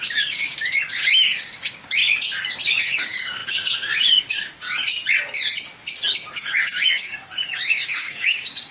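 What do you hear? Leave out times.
Many small caged birds chirping and calling together in an aviary, a busy, overlapping high-pitched chatter that never lets up.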